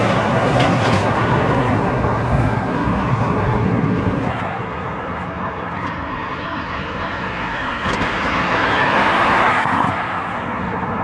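Road traffic with vehicles driving past. A low engine drone fades out about four seconds in, then a passing vehicle swells to the loudest point about nine seconds in.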